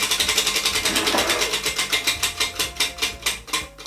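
Tabletop spin-to-win prize wheel spinning, its pointer flicking over the pegs on the rim: rapid ticking that slows steadily as the wheel coasts down and stops just before the end.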